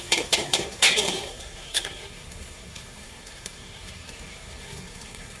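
Metal ladle striking and scraping a large iron wok as fried rice and noodles are tossed: a few sharp clanks in the first two seconds, the loudest about a second in. Under it, a steady rushing noise from the gas burner.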